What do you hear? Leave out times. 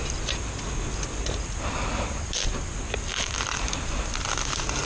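Small AugTouf folding shovel's blade cutting into lawn turf: scattered scraping and tearing as it goes through grass and roots.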